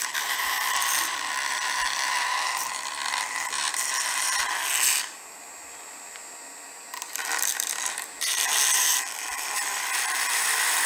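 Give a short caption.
Dremel rotary tool spinning a felt polishing wheel against the soldered metal joint of a soap dispenser pump: a steady whine with a rubbing scrape.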